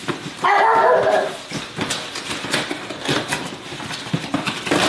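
A dog gives one loud bark-like call about half a second in, over the clicks and rustling of a cardboard shoebox being opened by hand; the rustling grows denser near the end.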